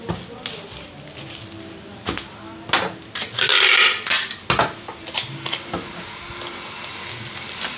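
Bubble wrap crinkling and rustling as it is handled, with small clicks. About three and a half seconds in, packing tape is pulled off a handheld tape dispenser in a loud tearing burst, followed by a second shorter pull; this is the loudest sound.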